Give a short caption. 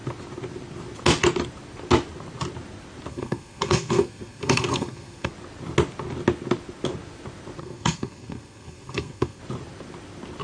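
Irregular sharp clicks and taps of hard 3D-printed plastic track links being handled and joined, with pliers pushing a filament pin through the links' hinge.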